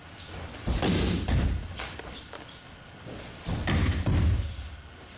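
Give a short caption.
Thuds of bodies hitting a padded mat as aikido partners take falls from throws.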